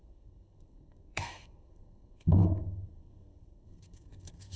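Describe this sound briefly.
Scattered clinks and knocks of stainless-steel kitchenware as grated coconut and green chillies are put into a steel mixer-grinder jar, some with a short metallic ring.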